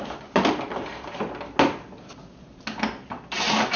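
A UTV inner door panel being held up and fitted against the door frame: a few separate knocks and clunks, then a longer scrape near the end.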